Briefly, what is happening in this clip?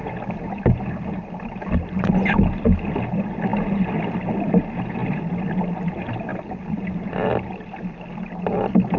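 A 24-foot wooden war canoe being paddled hard by its crew: water rushing and splashing along the hull, with irregular knocks and splashes from the paddle strokes.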